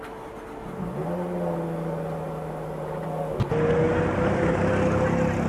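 A car engine note comes in about a second in and holds steady. An abrupt cut comes about three and a half seconds in, to louder road traffic in which one vehicle's engine note rises slowly as it accelerates.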